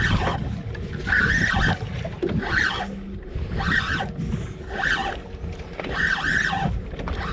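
Penn spinning reel cranked in short spurts about once a second, bringing in a hooked fish, over steady wind and water noise.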